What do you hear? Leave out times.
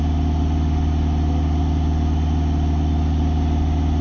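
Single-engine propeller plane's engine and propeller droning steadily in cruise flight, heard from inside the cabin, with a strong low hum and no change in pitch or power.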